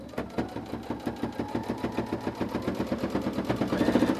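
Baby Lock Jubilant sewing machine stitching binding onto a quilt: a rapid, steady rattle of needle strokes, about ten a second, over the motor's whine, growing louder near the end.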